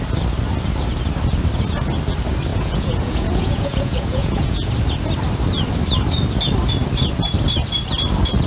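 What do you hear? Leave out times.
A flock of young chicks peeping.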